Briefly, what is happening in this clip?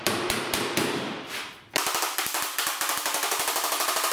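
Hand hammer striking the flange of an 18-gauge sheet-steel panel against a hand-held dolly, each blow ringing metallically.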